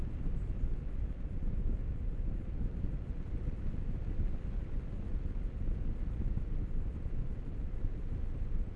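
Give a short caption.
Wind noise from the airflow of a paraglider in flight hitting a selfie-stick camera's microphone: a loud, steady low rumble.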